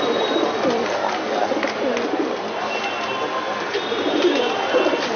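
A flock of domestic pigeons cooing, many low coos overlapping without a break.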